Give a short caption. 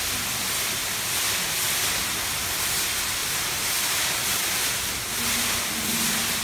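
Gold foil emergency survival blankets crinkling and rustling as they are handled and shaken, in uneven swells of hiss.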